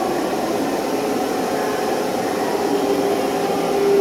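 Osaka Metro Sakaisuji Line subway train running, a steady rush of noise with a droning motor hum that grows stronger near the end.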